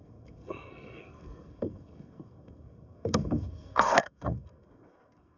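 Knocks and bumps on a kayak as a just-landed bass is brought aboard, with a cluster of heavy thumps about three and a half seconds in and a short loud rustle right against the microphone just after, then one more thump.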